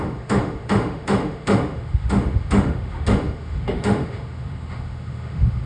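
Footsteps on a bare concrete garage slab: an even, brisk walk of about two and a half steps a second that stops about three and a half seconds in, followed by a low rumble.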